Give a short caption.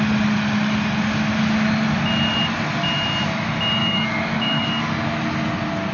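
Self-propelled forage harvester chopping maize for silage, with the tractor hauling its trailer alongside: a steady engine drone over a wide rushing noise.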